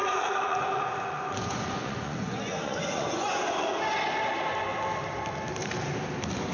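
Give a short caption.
Voices calling out in a large sports hall during a futsal game, with thuds of the ball being kicked and bouncing on the wooden floor.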